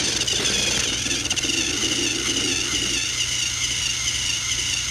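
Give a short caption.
Battery-operated Thomas the Tank Engine toy train's small electric motor and gearbox running as it drives along plastic track: a steady high whine that wavers slightly in pitch, over a running rattle.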